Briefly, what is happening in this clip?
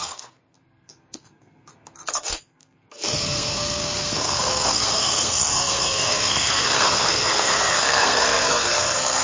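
Cordless drill boring holes into a plastic lamp globe at reduced speed.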